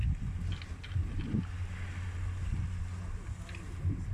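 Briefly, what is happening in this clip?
Boat engine idling with a steady low hum, overlaid by irregular low rumbles and thumps of wind and handling on the microphone.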